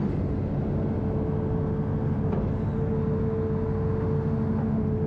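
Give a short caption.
Amphibious excavator's diesel engine running steadily, with a constant whine that shifts slightly in pitch a couple of times.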